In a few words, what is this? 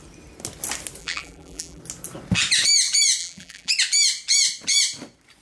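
packing tape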